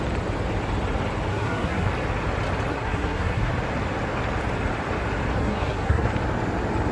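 Steady low rushing noise, with a brief thump about six seconds in.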